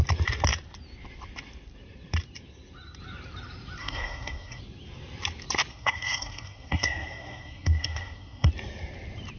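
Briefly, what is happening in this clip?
Hard breathing from a set of kettlebell jerks, a string of forceful exhalations, with scuffs and footsteps crunching on gravel. A few dull thuds come as the heavy kettlebells are set down on the ground.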